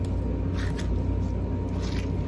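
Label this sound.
stress ball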